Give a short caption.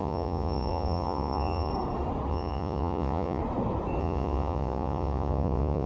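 City street traffic.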